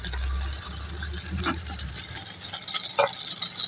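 Thick masala gravy with whole eggplants simmering in a pot, bubbling softly over a steady hiss, with two short pops from bursting bubbles. A low rumble is heard in the first second and a half.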